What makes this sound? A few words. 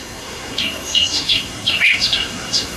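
bulbul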